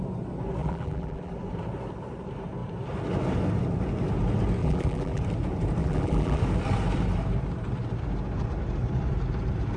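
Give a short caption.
Automatic car wash heard from inside the car: water and foam spraying and washing equipment working over the windshield and body, a steady low rushing noise.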